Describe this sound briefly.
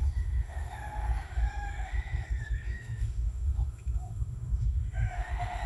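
Chickens calling over and over, with a rooster crowing among them.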